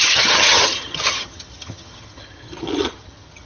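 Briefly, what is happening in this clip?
A hand stirring and scraping through dry, crumbly egg food mix in a plastic tub.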